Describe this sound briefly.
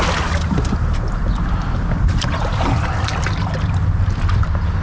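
Kayak paddle dipping and splashing in shallow water.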